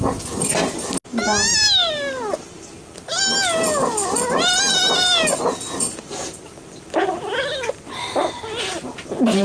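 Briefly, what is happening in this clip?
Kittens mewing during a play fight: a series of drawn-out, high-pitched mews that rise and fall.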